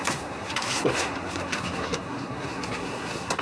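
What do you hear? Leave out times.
Steady outdoor background noise with a few short, sharp knocks.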